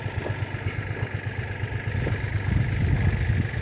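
Yanmar US300D tractor's diesel engine running with a low, steady throb that grows a little louder about three seconds in.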